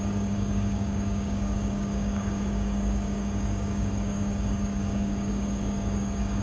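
Steady background hum and hiss of the recording setup, with a constant low tone and a low rumble underneath, unchanging throughout.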